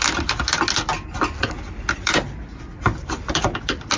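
A pry tool working under a Honda Civic hatchback's roof rain gutter trim, making irregular small clicks and taps as the trim strip is levered up.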